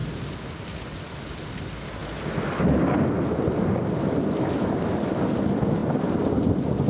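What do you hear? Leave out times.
Heavy rain falling steadily.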